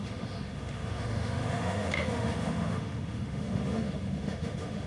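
A steady low hum, with a single light metallic clink about two seconds in.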